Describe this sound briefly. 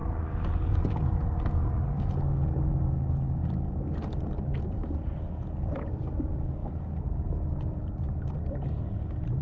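Steady low engine drone, with scattered light clicks and rattles from a landing net and fishing gear being handled.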